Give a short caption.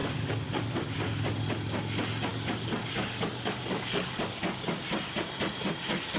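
Steam locomotive working.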